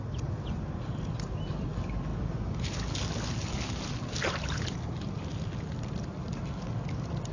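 Water splashing and trickling, with a sharper splash about four and a half seconds in, over a steady low rumble.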